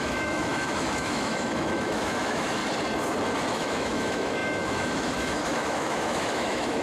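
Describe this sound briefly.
Loaded autorack freight cars rolling past at speed: a steady rumble and clatter of steel wheels on the rails.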